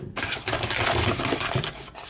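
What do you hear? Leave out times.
Steel bolts clinking and clattering as they are handled and picked out of a cardboard box.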